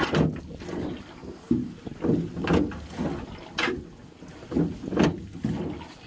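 Gillnet being hauled hand over hand into a metal boat: irregular knocks and wet splashing about once a second as the net and its catch slap against the hull and rail.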